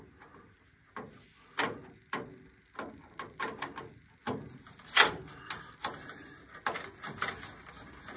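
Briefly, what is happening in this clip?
Scattered light clicks and taps as wires are handled and a screwdriver works the screws on a furnace control board's low-voltage thermostat terminal strip.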